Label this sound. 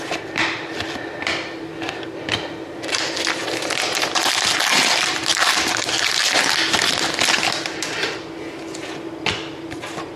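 card pack wrapper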